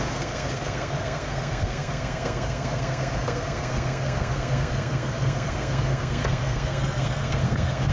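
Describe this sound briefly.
1971 Ford Bronco's carbureted 302 V8 running steadily as the truck crawls over slickrock, with a few sharp knocks and clicks scattered through.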